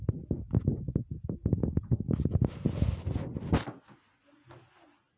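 Wind buffeting a phone's microphone outdoors: irregular low rumbling thumps, cut off by a sharp click a little over three seconds in.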